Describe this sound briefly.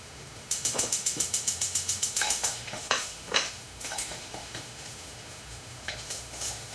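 Wooden spoon stirring ginger slices in hot oil in a clay pot.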